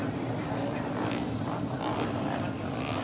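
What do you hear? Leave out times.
Racing motorcycle engines on a circuit.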